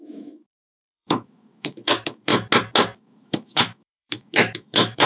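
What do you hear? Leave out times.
Small magnetic balls snapping together, in quick runs of sharp clicks as pieces are pressed into place.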